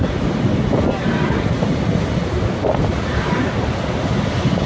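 Wind buffeting the microphone over a steady low rumble of drilling rig machinery, with a couple of short clanks about one and three seconds in.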